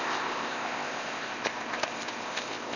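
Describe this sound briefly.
Snowmelt creek rushing over its bed.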